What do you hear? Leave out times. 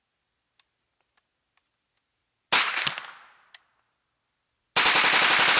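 9mm AR-15 carbine bump-fired from a Slidefire stock in rapid, near full-auto bursts.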